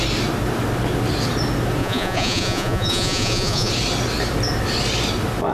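Fingertips rubbing liquid foundation into the skin of the chest, a soft swishing that comes and goes. A few faint, short bird chirps sound in the background.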